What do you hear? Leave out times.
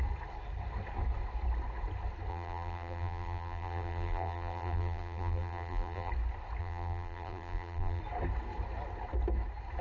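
Wind buffeting the microphone over the wash of water along a sailboat's hull as it sails, with scattered sharp clicks and knocks from gear on deck.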